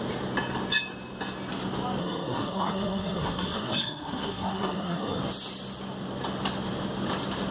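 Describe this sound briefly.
Electric suburban train (EMU) running on the rails, heard from on board, with continuous wheel and running noise.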